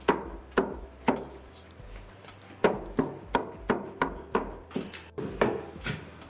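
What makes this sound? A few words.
mortar and pestle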